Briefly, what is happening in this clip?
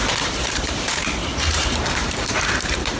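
Aluminium foil crinkling faintly as hands squeeze and pinch a foil sculpture, in irregular small crackles.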